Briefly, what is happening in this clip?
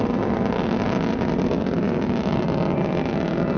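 Rocket engines during ascent shortly after liftoff: a loud, steady, dense rushing noise with no letup.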